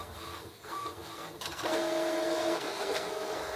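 Epson XP-605 inkjet all-in-one running a colour copy job. Its motors whine in short, repeated bursts, then switch to a louder, steady whine about one and a half seconds in.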